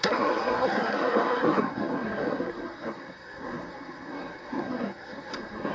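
Handheld gas-torch charcoal starter lit under a chimney of briquettes: an ignition click about a quarter second in, then the hiss of the torch flame, steady for about a second and a half and then uneven, coming and going.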